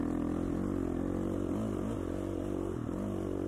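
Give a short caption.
KTM 450 XC-F dirt bike's single-cylinder four-stroke engine running as it is ridden, the revs rising and falling with the throttle.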